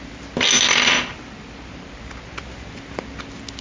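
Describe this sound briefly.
Small plastic glitter-glue bottles being handled: scattered light clicks and taps.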